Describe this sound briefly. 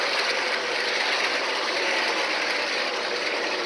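A pack of stock cars racing past at full throttle, their V8 engines a dense, loud roar.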